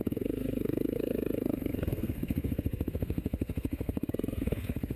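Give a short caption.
Honda CRF250L dirt bike's single-cylinder four-stroke engine with an FMF exhaust, running under changing throttle as it rides over rough ground. Its note rises and falls.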